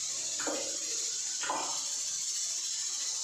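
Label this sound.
dog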